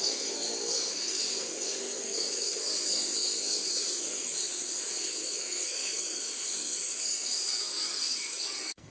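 High, steady chorus of insects droning in the trees. About eight and a half seconds in it cuts off suddenly to a much quieter outdoor background.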